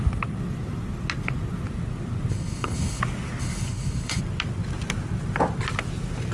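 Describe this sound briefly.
Handling noise: scattered light clicks and taps, about a dozen at irregular intervals, over a steady low hum.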